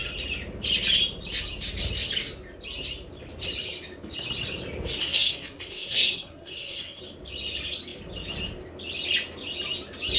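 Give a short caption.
A group of budgerigars chattering and chirping continuously in quick, high warbling notes, with a few low thumps.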